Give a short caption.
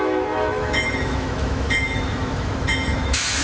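Amtrak P42DC diesel locomotive approaching a grade crossing, sounding its horn in several blasts.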